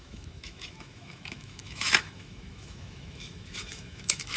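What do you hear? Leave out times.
Scattered small clicks and taps of a precision screwdriver and a tiny screw being worked out of the camera bracket of an opened Redmi Note 9 Pro phone.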